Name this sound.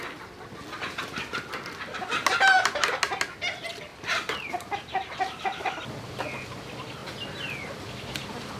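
chicken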